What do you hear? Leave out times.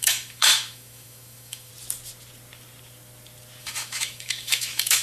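Cardstock and tape being handled.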